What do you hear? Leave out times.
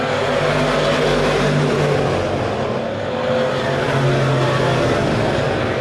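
Several dirt-track Sport Mod race cars running hard around the oval, their engines overlapping.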